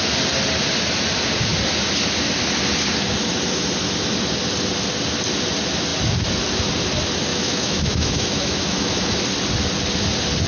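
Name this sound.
rain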